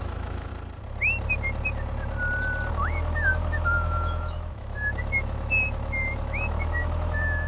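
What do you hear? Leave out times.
A steady low tractor-engine drone runs throughout.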